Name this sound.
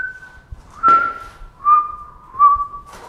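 whistling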